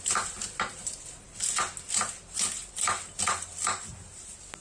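Kitchen knife slicing lettuce thinly on a wooden cutting board: a run of short, crisp cuts about two to three a second, with one sharp tick near the end.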